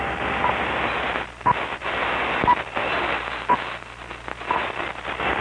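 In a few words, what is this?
shortwave radio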